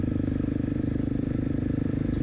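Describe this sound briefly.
Motorcycle engine running steadily while riding, its engine note stepping up and down several times as the speed changes.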